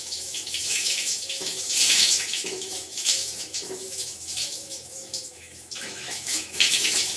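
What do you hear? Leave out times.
Water poured from a plastic mug over long hair, splashing and streaming down onto the floor, loud and irregular, swelling and easing off again and again.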